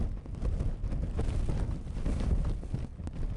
Microphone in the beach bin with strong wind.Rue Hippolyte Durand, Saint-Nazaire, France - Microphone in the beach bin, Saint-Nazaire
recorded with Zoom H4